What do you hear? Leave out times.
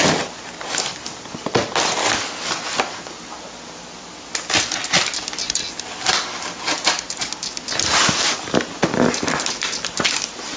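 Packing tape on a cardboard box being cut and torn open with a knife: on-and-off scratchy slicing and ripping, with cardboard rubbing and a few sharp clicks.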